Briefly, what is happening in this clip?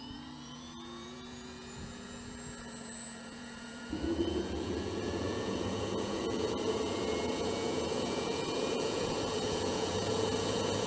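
Helicopter engine and rotor spinning up, heard from inside the cockpit.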